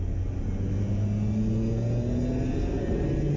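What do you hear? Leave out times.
Racing kart engine heard onboard, revving up and down with speed through the corners.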